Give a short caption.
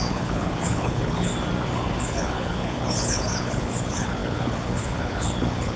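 Thin, very high-pitched contact calls of black-throated tits.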